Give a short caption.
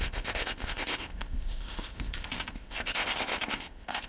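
A hand-held stone tool rubbed and scraped in repeated strokes, abrading.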